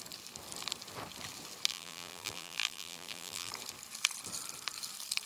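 Pahoehoe lava flow crackling faintly, with sharp irregular ticks and pops as its cooling crust cracks, over a low hiss.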